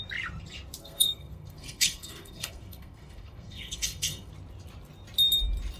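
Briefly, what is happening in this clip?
Budgerigar chattering in short, scratchy bursts, with quick high clicks and ticks in between.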